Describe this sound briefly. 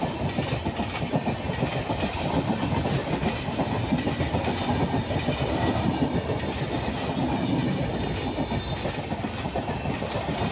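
Indian Railways express train, an electric locomotive and a long rake of passenger coaches, passing close by at speed with a steady rumble and clatter of wheels on the track.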